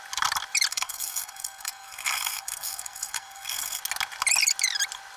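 Plastic storage canister and packaging being handled on a stone countertop: scattered clicks and rustling, with short high squeaks of plastic rubbing on plastic about four seconds in.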